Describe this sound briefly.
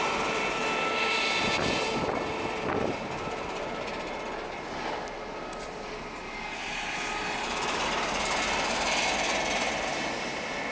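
Freight train rolling beneath, its wheels clicking over rail joints, with the rumble of a ChME3 diesel shunting locomotive as it passes.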